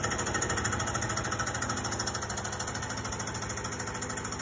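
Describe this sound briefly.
Single-cylinder water-cooled Kubota diesel catching just after a hand-crank start and running.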